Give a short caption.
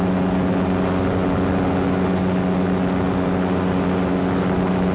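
Gyrocopter's engine and propeller running steadily in flight, a constant drone with a rush of wind over it.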